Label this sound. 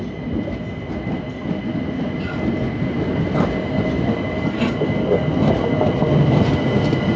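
train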